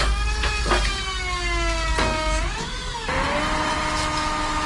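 Motor of a Dino 160XTB II lift's hydraulic unit running. Its pitch sinks steadily for about two and a half seconds, wavers, then settles into a steady hum, with a few clicks early on.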